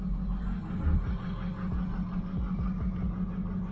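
Ford pickup's diesel engine idling steadily, heard from inside the cab, just after a morning start.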